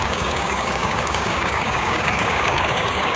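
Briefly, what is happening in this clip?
1954 American Flyer model steam locomotive and its string of cars rolling past on the layout track: a steady clatter of wheels and motor.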